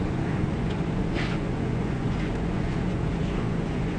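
Steady low background hum with a faint brief hiss about one and a half seconds in.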